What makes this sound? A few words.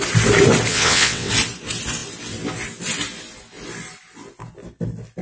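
bubble wrap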